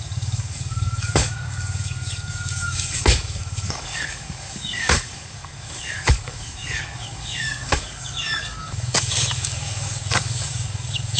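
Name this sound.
knocks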